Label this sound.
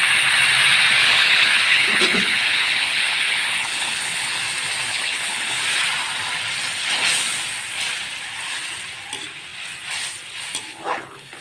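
sizzling pan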